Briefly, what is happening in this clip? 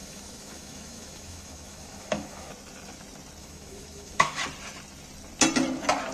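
Potato-and-pea patties sizzling gently in a pan of hot oil, with a steady faint hiss.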